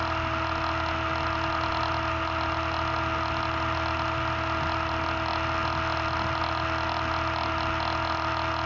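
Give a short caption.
Steady electrical hum with two constant tones over a low hiss, unchanging throughout.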